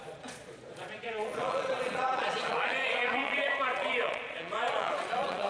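Indistinct voices of young men talking and calling out in a sports hall, with one louder, higher-pitched call about two and a half seconds in.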